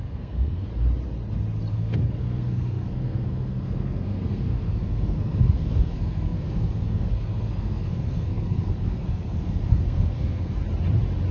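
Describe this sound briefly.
Toyota Camry driving on wet city streets.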